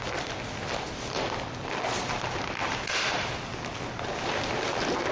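Bare feet and bodies moving on padded exercise mats during an aikido throw and pin, with one sharp slap about two and a half seconds in, the loudest sound.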